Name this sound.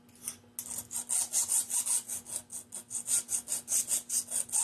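file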